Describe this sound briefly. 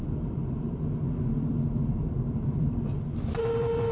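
Car engine and road noise heard from inside a moving car's cabin.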